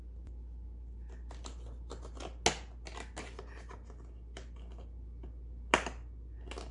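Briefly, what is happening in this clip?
Hard plastic clicks and snaps from a plastic drill-bit organiser case being turned and its clear lid unclipped and lifted open. Three sharp snaps stand out.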